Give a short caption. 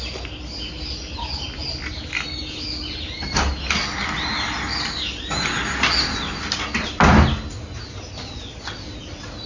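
Small birds chirping repeatedly in the background.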